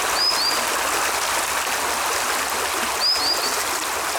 Scottish Borders, UK - Leaderfoot
On a hot world listening day, welcome cool of Leaderfoot.
The busy A68 almost out of earshot
United Kingdom, European Union, 18 July 2013, 15:00